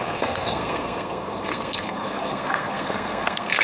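A small songbird calling in the brush: a quick series of high chirps that step down in pitch, then a shorter high series about two seconds in, over faint outdoor background noise. A short rustle comes near the end.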